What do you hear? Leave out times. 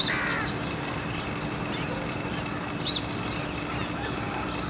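Crows cawing at intervals, with a few sharp, high single bird calls standing out loudest, over a faint steady hum of background ambience.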